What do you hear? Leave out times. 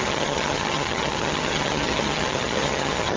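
Grain threshing machine running steadily at working speed, together with the engine that drives it: a loud, unbroken machine noise with a steady hum.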